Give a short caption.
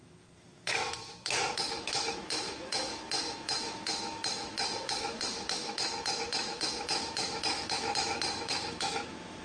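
Hammer tapping a chisel set in the scored groove of a .999 silver round on an anvil, splitting it into quarter pieces. One strike, a pause.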